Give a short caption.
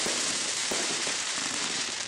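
Aerial fireworks shells bursting.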